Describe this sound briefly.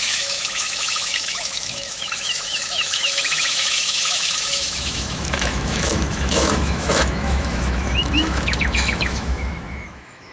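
Birds chirping faintly.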